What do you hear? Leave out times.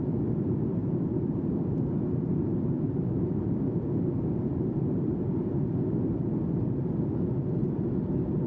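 Steady low roar inside the cabin of a Boeing 737-800 in flight: engine and airflow noise heard from a window seat over the wing.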